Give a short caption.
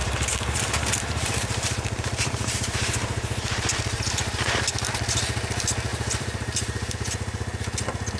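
Quad bike on rubber snow tracks idling steadily.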